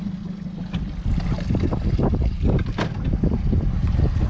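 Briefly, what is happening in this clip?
Wind buffeting the microphone on a small boat at sea, with a steady low hum and a scattering of short ticks and knocks.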